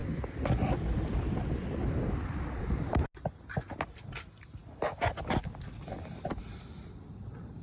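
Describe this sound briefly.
Wind buffeting the microphone, heard as an uneven low rumble with occasional clicks.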